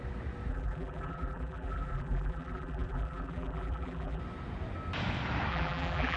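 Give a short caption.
Boeing 737-900ER landing: a steady low jet rumble.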